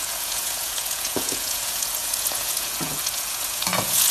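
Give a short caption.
Chopped onions, bell peppers and corn sizzling in hot oil in a metal pan while being stirred with a steel ladle.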